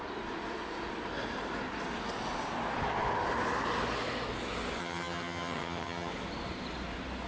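Steady road noise of a bicycle ride heard through a chest-mounted action camera, with wind on the microphone and tyre rumble, and traffic noise that swells about two and a half seconds in. The sound drops out for a moment right at the start.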